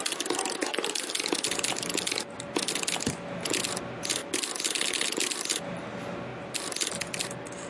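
Computer keyboard typing: quick, irregular keystroke clicks in runs, with short breaks about two and five and a half seconds in, stopping shortly before the end.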